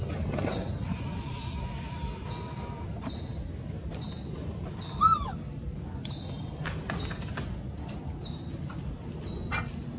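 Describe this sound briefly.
Outdoor ambience of birds and insects.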